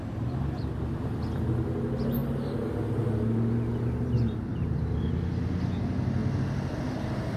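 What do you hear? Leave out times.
Car traffic on a road.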